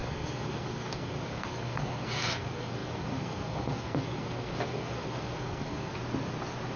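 Felt-tip marker drawing on a white board: a few faint short scratching strokes and taps, the loudest a brief scratch about two and a half seconds in, over a steady low hiss.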